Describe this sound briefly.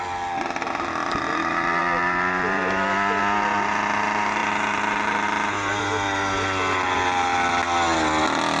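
A tuned two-stroke racing moped engine revving hard as the moped rides past.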